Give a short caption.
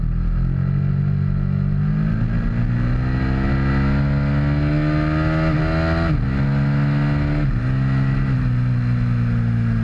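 Aprilia RSV Mille R's V-twin engine at racing speed, the pitch climbing through the revs and dropping suddenly at each upshift.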